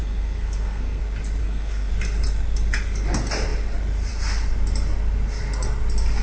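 Computer mouse clicking now and then in irregular short clicks, over a steady low electrical hum.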